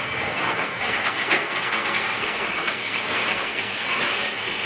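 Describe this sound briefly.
Stone grist mill running: millstones grinding, with drive belts and pulleys turning, a steady clattering machine noise.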